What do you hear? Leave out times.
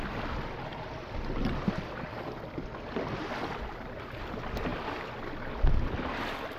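Small waves slapping and washing against the hull of a small fishing boat, with wind on the microphone.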